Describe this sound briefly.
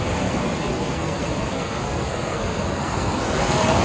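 Small Black Sea waves breaking and washing up a sandy shore.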